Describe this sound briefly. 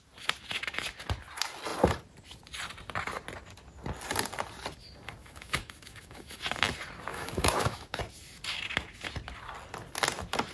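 Pages of a spiral-bound sketchbook being turned by hand: a quiet, irregular run of paper swishes and rustles with small clicks as the sheets flip over and settle.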